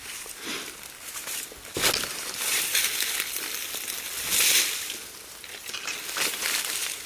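Dry leaf litter, twigs and brush rustling and crunching under a hiker's steps and against the body while moving through forest undergrowth. A sharp crack a little over one and a half seconds in is the loudest sound, with a second loud rustle near the middle.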